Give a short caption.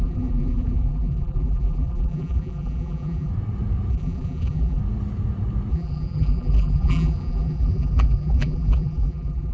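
Steady low road and engine rumble inside a moving car's cabin, with a faint hum that shifts in pitch as the car changes speed.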